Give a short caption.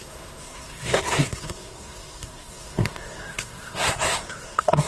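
Knife and cleaver chopping and cutting raw nutria meat on a wooden cutting board: irregular chops, several landing as heavy thuds, mixed with lighter knocks of the blade on the wood.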